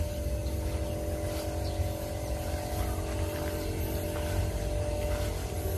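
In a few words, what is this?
motor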